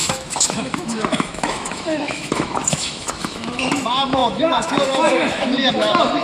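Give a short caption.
Tennis balls struck by rackets and bouncing on a hard court, a scattered run of sharp knocks during a doubles rally.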